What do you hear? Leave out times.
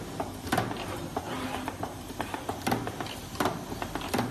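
Automatic 18650 cell series/parallel spot welding machine running empty, with no cells being welded.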